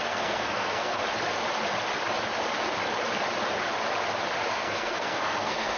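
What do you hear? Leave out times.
A rocky mountain stream running steadily over stones.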